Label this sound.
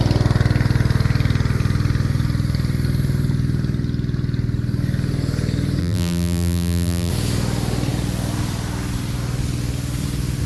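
engine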